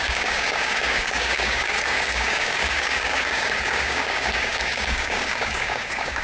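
Audience applauding: many hands clapping together, starting at once and thinning out near the end.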